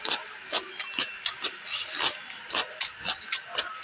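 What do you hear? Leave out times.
A man bites into a raw green vegetable and chews it with his mouth close to a clip-on microphone.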